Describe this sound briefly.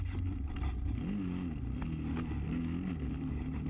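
ATV engine running close up while riding, its pitch rising and falling as the throttle opens and closes.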